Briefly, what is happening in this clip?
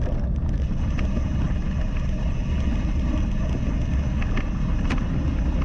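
Steady, loud rumble of wind and vibration on a GoPro carried on a moving mountain bike, with scattered clicks and rattles from the bike over rough ground.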